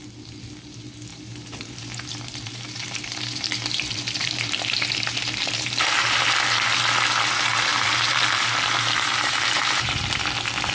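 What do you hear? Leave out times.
Whole spices and raw mango slices sizzling in hot oil in an iron wok.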